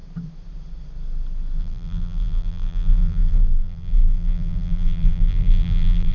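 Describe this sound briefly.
Dacia Sandero driving along, heard as a steady low rumble of wind buffeting and road noise on the microphone of a camera mounted on the outside of the car.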